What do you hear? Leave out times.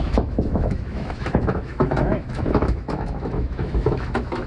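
Steady low rumble of wind on the microphone and the boat.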